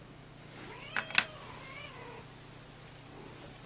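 Domestic cat meowing: a drawn-out meow about a second in and a shorter, fainter one around two seconds. Two sharp clicks come during the first meow.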